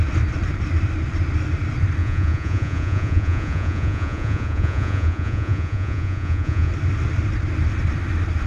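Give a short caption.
Motorcycle running at a steady cruise, heard from on board: a low, even engine drone under wind and road noise, with no change in pace.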